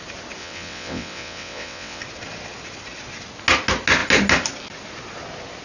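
A quick run of five sharp wooden knocks, about three seconds in, from flour-making tools: a wooden scoop and a wooden-rimmed flour sieve knocking against a plastic mixing bowl. Faint regular ticking runs underneath.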